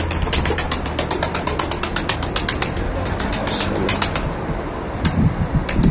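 Young domestic pigeons' wings clattering as the birds land on and lift off a ledge: a rapid, irregular run of sharp wing claps, thickest in the middle and again near the end, over a low wind rumble.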